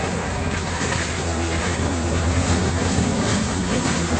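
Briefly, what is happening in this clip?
Skid steer forestry mulcher's diesel engine running steadily under load as it works through brush.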